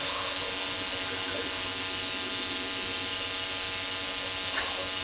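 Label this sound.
insects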